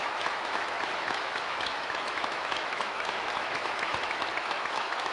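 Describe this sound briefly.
A large crowd applauding with many overlapping claps.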